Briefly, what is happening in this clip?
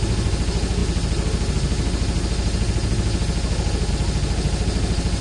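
Old school death metal: a rapid, machine-even programmed double-bass kick drum under dense distorted guitars and bass.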